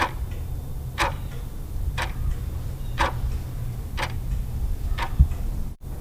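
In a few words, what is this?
ticking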